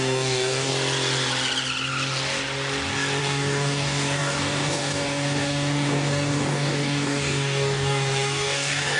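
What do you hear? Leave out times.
Holden VN Commodore doing a burnout: the engine is held at steady revs while the spinning rear tyres squeal in a wavering, shifting screech over the engine drone.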